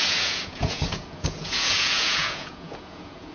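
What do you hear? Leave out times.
Large cardboard box being handled and slid on a desk.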